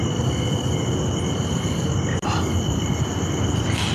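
A night insect chorus trilling steadily, with a fainter call pulsing about twice a second beneath it. Under that runs a low rumble of wind on the microphone.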